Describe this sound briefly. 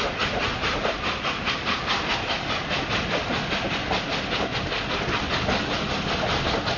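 Steam locomotive working under steam, its exhaust beating in a rapid, even rhythm over a steady hiss of steam.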